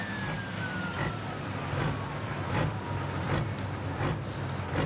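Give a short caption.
Pro Stock pulling tractor's turbocharged diesel engine held at full throttle, a steady high note under load.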